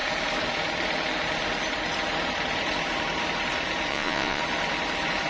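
Band sawmill running steadily: an even mechanical hum and rush of noise with a faint steady whine.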